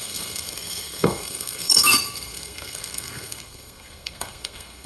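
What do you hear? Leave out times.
Egg being beaten briskly in a ceramic bowl.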